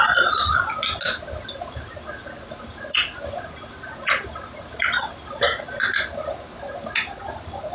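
A person chewing close to the microphone, with sharp crunching clicks that come singly or in quick pairs about once a second.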